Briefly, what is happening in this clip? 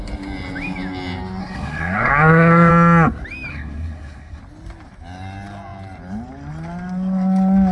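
Herd of red Angus-type cows and calves bawling as they are driven along.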